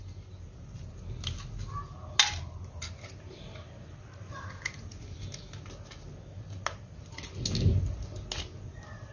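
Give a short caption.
Small plastic and metal parts of a disassembled Micromax Q301 smartphone clicking and tapping as they are handled and pried at by hand, in irregular sharp clicks.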